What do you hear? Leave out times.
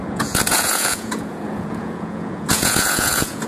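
Stick arc welder laying short tack welds.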